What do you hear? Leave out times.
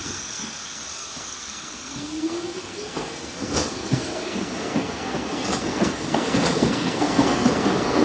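New York City Subway R46 train pulling out of the station.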